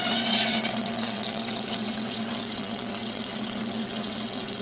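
The belt-driven motor of a 1979 LiteLab four-headed spinner light running with a steady hum and a slight whine; a higher whine fades out about a second in.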